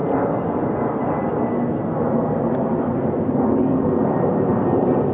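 An engine running steadily: a loud, even drone that holds level throughout.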